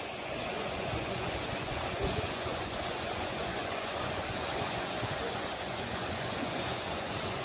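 Floodwater of a swollen river rushing steadily, an even, continuous wash of water noise.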